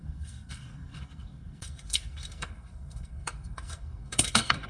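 Small scissors cutting a thin piece to size: a scatter of short snips and clicks, with a few louder snips close together near the end.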